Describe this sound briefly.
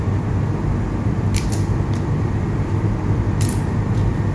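Covered cooking pot on a gas burner, heating water: a steady low rumble, with a handful of short, sharp clicks scattered irregularly through it.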